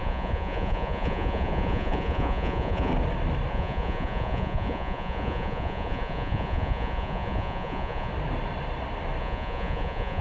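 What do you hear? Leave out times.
Passenger train running along the rails, heard from inside a carriage.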